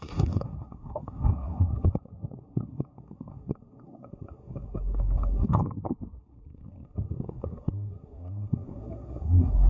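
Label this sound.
underwater camera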